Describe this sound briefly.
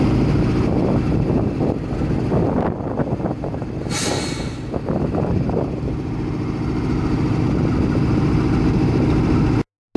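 Norfolk Southern AC44C6M locomotive's GE V16 diesel idling with a steady low drone, while a train of tank cars rolls past on the next track.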